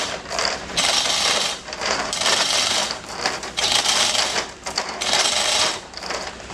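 Manual chain hoist worked hand over hand with an engine hanging from it: the steel chain rattles and clicks through the hoist in a run of pulls, about one a second.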